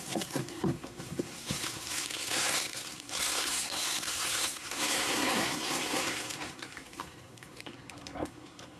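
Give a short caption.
Cellophane shrink-wrap crinkling and tearing as a trading-card hobby box is unwrapped and opened, with scattered taps and knocks of cardboard being handled.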